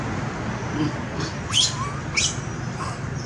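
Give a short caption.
Steady forest background hiss, with a few short high chirps.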